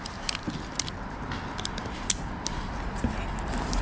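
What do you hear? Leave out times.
Climbing gear on an arborist's harness clinking as the climber moves on spikes up the stem: many small, irregular metallic clinks.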